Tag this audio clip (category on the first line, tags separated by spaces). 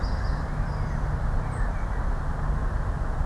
Soundscapes > Nature
raspberry-pi meadow natural-soundscape field-recording nature alice-holt-forest phenological-recording soundscape